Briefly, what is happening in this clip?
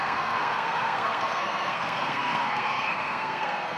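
Arena crowd applauding and cheering with a few high whoops, slowly dying down.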